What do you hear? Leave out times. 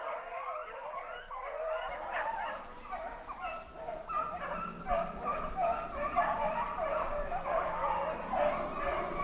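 A pack of beagles baying and yelping in full cry, many voices overlapping as they run a freshly jumped swamp rabbit.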